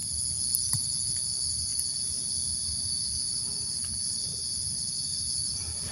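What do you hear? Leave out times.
Insects chirring steadily in two high-pitched bands.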